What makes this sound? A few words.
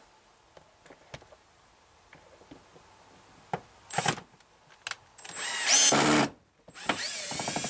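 cordless drill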